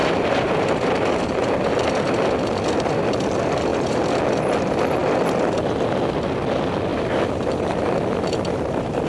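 Steady rushing of wind over an action camera's microphone, mixed with mountain-bike tyres rolling on a gravel track during a fast descent. The noise drops away near the end as the bike slows to a stop.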